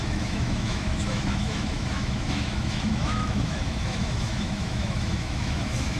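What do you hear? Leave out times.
Heritage train coaches rolling slowly past with a steady low rumble and scattered clicks and knocks from the wheels and running gear.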